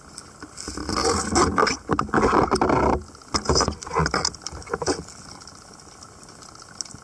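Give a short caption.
Underwater water noise picked up by a camera in its housing.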